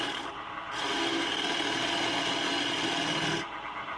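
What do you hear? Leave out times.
Carbide-insert turning tool scraping wood from a spinning blank on a Laguna Revo 12/16 lathe, hollowing a recess in a series of cuts with short breaks between them.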